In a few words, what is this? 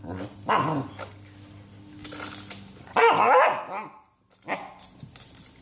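dog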